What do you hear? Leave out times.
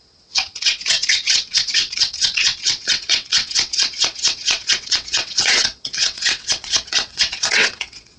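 A tarot deck being shuffled by hand: a few light taps and clicks of the cards, three quick noisy shuffles each made of a short burst and a longer cascade of cards.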